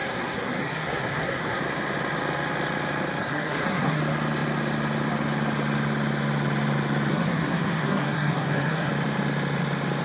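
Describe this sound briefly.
John Deere compact tractor engine running steadily while driving a rear-mounted, PTO-driven Quickattach RP 700 series snow blower, whose spinning impeller adds a steady rushing whir as it throws snow.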